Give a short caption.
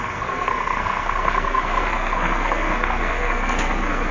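Diesel semi-truck engines running in a truck yard. A steady low rumble is broken by a few sharp clicks.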